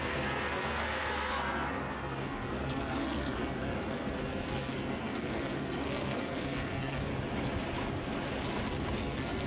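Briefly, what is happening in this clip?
Steady wind and road noise on the microphone of a camera riding on a moving bicycle along a town road, with traffic noise.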